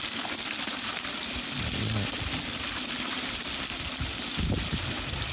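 A garden hose nozzle on its jet setting, its thin stream of water splashing into a swimming pool as a steady spatter and hiss. A few brief low thuds come near the middle and end.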